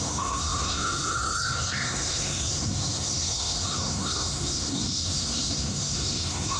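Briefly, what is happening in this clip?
Birds chirping and calling in dense trees. Many quick high chirps run throughout.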